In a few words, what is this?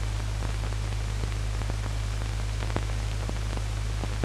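soundtrack hiss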